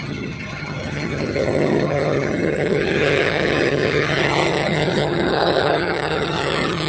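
Diesel engine of a tipper truck loaded with mud, running as it drives off on a dirt road, getting a little louder about one and a half seconds in and then holding steady.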